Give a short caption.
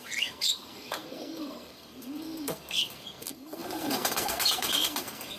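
Domestic pigeons cooing over and over in low, rising-and-falling calls.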